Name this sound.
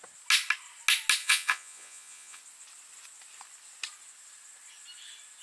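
tool strikes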